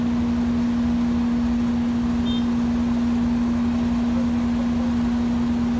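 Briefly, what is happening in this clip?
Barge's machinery running with a steady, unchanging hum over a low rumble, with two short knocks late on.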